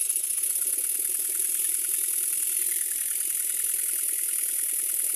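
Stuart Models Twin Launch twin-cylinder model steam engine running in reverse on compressed air: a rapid, even exhaust beat over a steady hiss of air. Its reversing valve gear has just been adjusted, and it is starting to sound altogether better.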